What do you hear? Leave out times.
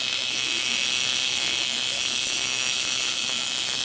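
AC TIG welding arc on an aluminium air-conditioning pipe at low current, around 30 amps.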